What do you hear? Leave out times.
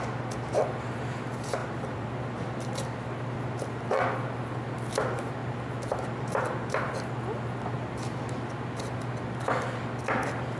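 Chef's knife chopping red bell pepper on a wooden cutting board.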